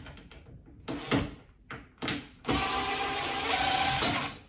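Old metal roller drawer slide being worked free of the cabinet: two sharp clicks, then a steady metal-on-metal rasp lasting about two seconds.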